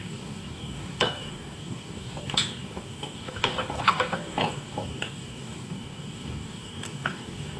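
Scattered clinks and taps of a small glass bowl and utensils against a stainless steel pot as ingredients go into the broth, with a quick cluster of knocks and small splashes about four seconds in, over a steady faint hiss.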